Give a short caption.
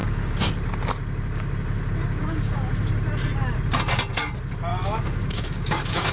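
An idling tow truck engine hums steadily under a run of sharp metal clanks and knocks as the wheel-lift is fitted under a car's front end for towing.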